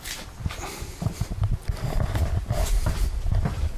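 Footsteps of a person walking, irregular soft thuds growing louder as they come close, with a few brief rustles.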